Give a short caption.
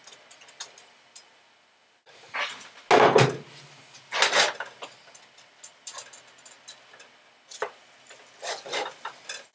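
Kitchen utensils and a skillet being handled on a stovetop.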